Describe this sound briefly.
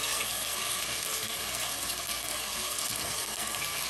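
Mutton and sliced onions frying in hot oil in a steel pot: a steady sizzle with small scattered crackles.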